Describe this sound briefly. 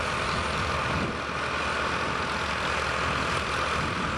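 County four-wheel-drive tractor's diesel engine working under load while ploughing, a steady heavy drone with only small dips in level.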